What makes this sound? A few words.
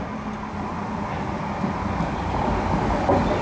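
train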